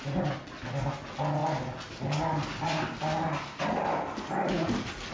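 A Cardigan Welsh corgi puppy and an adult corgi play-fighting, with a run of short, low growling calls coming about every half second.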